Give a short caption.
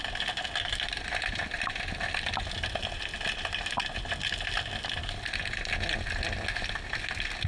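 Underwater ambience heard through a camera housing: a steady hiss full of fine crackling and scattered sharp clicks.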